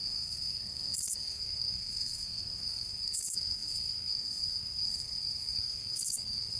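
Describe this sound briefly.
Crickets trilling, a steady high pulsing note.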